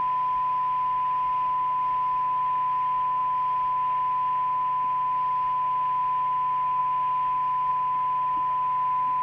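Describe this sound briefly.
Steady single-pitch test tone from a Team TS6M CE-Multi CB radio's loudspeaker, the signal generator's modulation being received during receiver alignment, over a faint hiss.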